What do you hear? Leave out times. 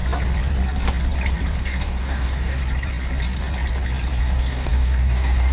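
Meat sizzling and crackling faintly on a grill over a smouldering LiPo battery, a soft hiss dotted with small ticks, under a steady low rumble of wind on the microphone.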